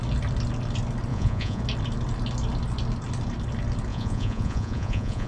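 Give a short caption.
Steady running water over a low steady hum, with faint, short high chirps from finches scattered throughout.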